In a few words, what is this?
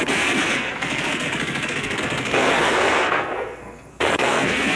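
machine gun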